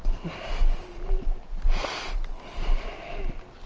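Wind rumbling unevenly on the microphone, with a man breathing out audibly a few times, once more strongly about two seconds in.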